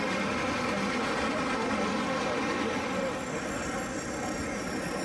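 Model trains running on a layout: a steady mechanical hum of electric motors and wheels on track over hall background noise. The sound changes slightly about three seconds in.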